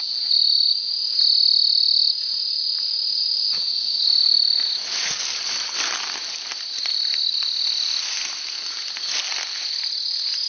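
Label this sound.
insects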